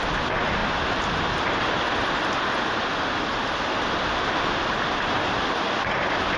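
Heavy rain pouring down steadily, with a few sharper ticks of louder drops landing now and then.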